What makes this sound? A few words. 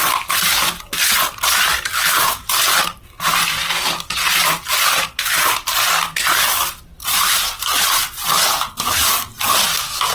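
mud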